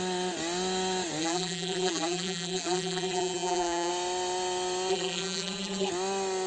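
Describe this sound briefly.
Stihl two-stroke chainsaw running.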